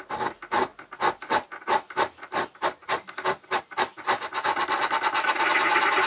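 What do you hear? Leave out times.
Hand file scraping across the bevel of a 5160 steel knife blade in fast, even back-and-forth strokes.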